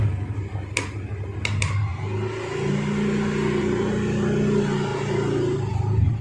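Small DC motor driving a GT2 timing-belt reduction, running with a steady hum and whine; three sharp clicks come about a half to one and a half seconds in. Near the end, a hand grips the output shaft to load it and show the drive's torque, and the whine dips and fades.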